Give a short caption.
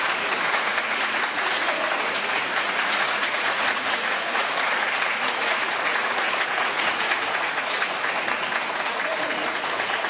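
Audience applauding steadily in a gymnasium for the deciding point of a kendo bout.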